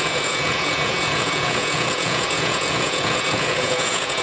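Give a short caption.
Handheld electric mixer running steadily, its beaters whipping egg whites into a stiff foam in a glass bowl while sugar is beaten in a spoonful at a time.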